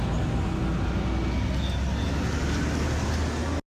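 Highway traffic noise with a steady low engine rumble from heavy vehicles such as buses. The sound drops out for an instant near the end.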